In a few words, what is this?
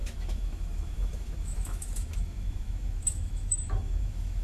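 metal pipe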